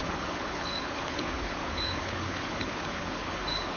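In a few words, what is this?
air conditioner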